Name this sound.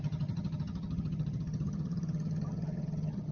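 motorcycle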